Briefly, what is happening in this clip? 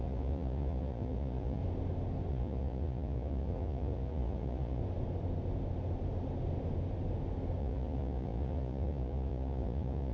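Cessna 208 Caravan's Pratt & Whitney PT6A turboprop and propeller droning steadily in flight, heard from inside the cockpit: a strong low hum with a steady higher tone over it.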